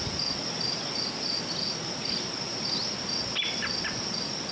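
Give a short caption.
Crickets chirping in a steady, evenly pulsed chorus over a constant hiss, with a few short bird chirps now and then.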